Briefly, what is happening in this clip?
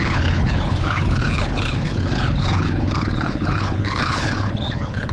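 A large flock of demoiselle cranes calling: a continuous chorus of many short, overlapping calls.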